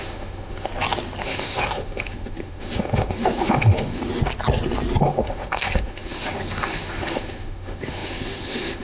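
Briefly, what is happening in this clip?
Close-up chewing of a turkey cheeseburger on a soft bun dipped in sauce, with many short, irregular mouth clicks and smacks throughout.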